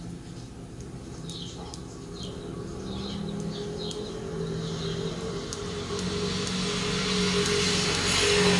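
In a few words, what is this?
engine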